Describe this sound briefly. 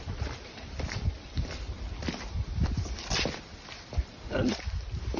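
Footsteps on stone paving slabs, with a few scattered soft knocks and rustles and a low rumble underneath.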